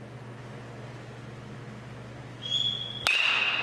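A metal baseball bat hitting a pitched ball once, a sharp crack about three and a quarter seconds in with a ringing ping that fades away after it. A brief high, steady tone is heard about half a second before the hit.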